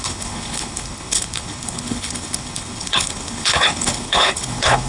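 Shrimp pilaf frying in butter on an electric hot plate, with a steady sizzle. A metal spoon stirs the rice, and it scrapes and taps against the plate several times in the second half.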